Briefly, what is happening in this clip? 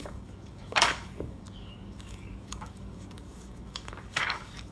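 Pages of a thick hardcover textbook being flipped by hand: a few quick papery swishes.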